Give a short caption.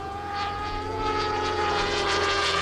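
Electric JR Forza 700 radio-controlled helicopter making a fast pass.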